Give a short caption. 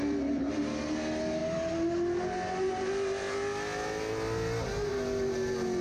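A late model stock car's V8 at race speed, heard from inside the cockpit. Its pitch climbs down each straight.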